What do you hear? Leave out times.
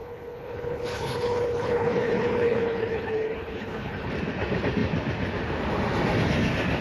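Passenger train horn sounding three short blasts over a steady tone as the train approaches.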